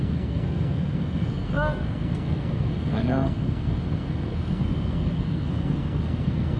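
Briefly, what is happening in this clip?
Loud, steady low rumble with a faint high whine running throughout.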